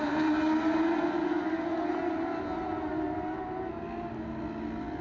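A pack of dwarf race cars' engines running at high revs as they lap the oval, a steady, high-pitched whine that eases slightly partway through as the pack pulls away into the far end of the track.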